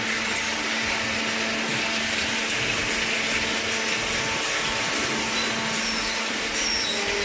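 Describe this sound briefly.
Steady machinery noise from a waste-paper baling plant at work.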